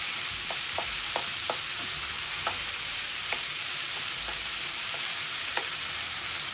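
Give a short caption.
Chicken, diced vegetables and ketchup sizzling steadily in a nonstick frying pan as they are stirred with a wooden spatula, with a few light clicks of the spatula against the pan. The ketchup is being fried into the filling to cook off its sourness.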